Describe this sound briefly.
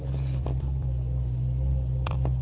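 A steady low hum with scattered scrapes and clicks close to the microphone, as the hand-held camera and hand move among wiring in the engine bay.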